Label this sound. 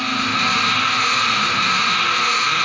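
woman roaring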